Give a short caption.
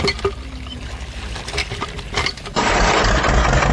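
A few light plastic clicks from a toy hand pump's handle being worked.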